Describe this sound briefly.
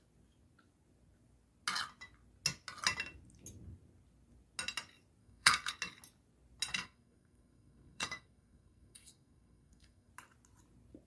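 Metal cutlery clinking and scraping against a plate during a meal, in irregular clusters of short sharp taps with quiet gaps between.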